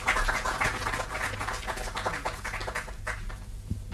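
Audience applauding, a dense patter of claps that thins out and fades near the end.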